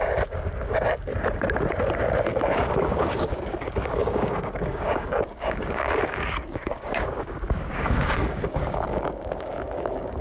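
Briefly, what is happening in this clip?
Muffled water noise picked up by a phone microphone held under a pond's surface, shifting irregularly as the phone is moved through the water.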